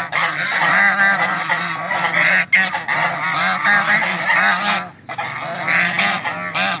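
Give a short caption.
A flock of domestic geese honking and cackling, many calls overlapping in a continuous chorus with a few short lulls.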